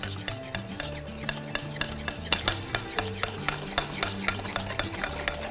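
Egg and panela beaten by hand in a small bowl, the utensil striking the bowl's sides in quick, uneven clicks several times a second, as the sugar is creamed into the egg for cookie dough.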